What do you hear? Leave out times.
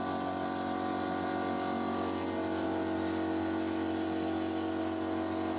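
A machine running with a steady hum at an even pitch.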